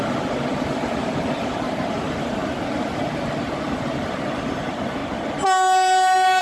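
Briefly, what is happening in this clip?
Steady rumble of trains running on the rails.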